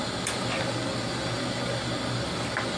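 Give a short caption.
Pot of sour curry broth packed with lotus stems heating toward the boil: a steady hiss with a low hum, not yet bubbling.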